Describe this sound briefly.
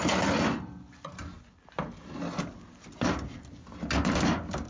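Round file rasping across the cutters of a Stihl chainsaw chain in irregular runs of strokes, with knocks as the chain and bar are handled.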